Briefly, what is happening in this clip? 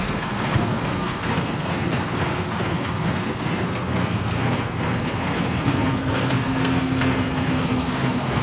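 Mark VII ChoiceWash XT rollover car wash running over a car: a steady, loud rush of water spray and brushes.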